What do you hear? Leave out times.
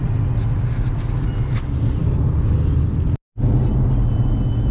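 Car cabin at highway speed.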